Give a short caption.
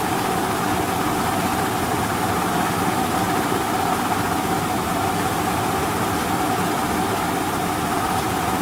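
Steady machine hum with one constant mid-pitched tone over an even hiss, unchanging throughout.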